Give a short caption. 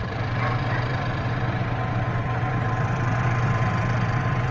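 Washing machine motor running with a steady low electric hum, wired with a replacement capacitor.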